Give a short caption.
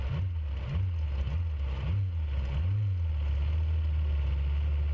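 Formula 2000 race car's four-cylinder engine running at low, steady revs, heard close from the car.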